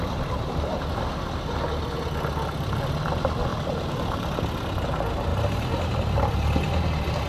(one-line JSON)
{"title": "Niebla, Valdivia, Los Ríos, Chili - LCQA AMB NIEBLA FROM TOP EVENING LARGE DOGS REVERB CAR PASSING AIRY MS MKH MATRICED", "date": "2022-08-24 20:00:00", "description": "This is a recording of Niebla from a top hill during evening. I used Sennheiser MS microphones (MKH8050 MKH30) and a Sound Devices 633.", "latitude": "-39.87", "longitude": "-73.39", "altitude": "106", "timezone": "America/Santiago"}